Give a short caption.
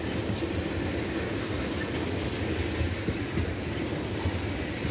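Freight train of tank cars rolling steadily past: the continuous low rumble of steel wheels on the rails.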